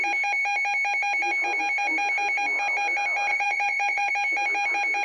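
Weather alert radios sounding their built-in alarm: a loud, rapid, shrill beeping at two pitches. It signals that a severe thunderstorm warning has been received over NOAA Weather Radio.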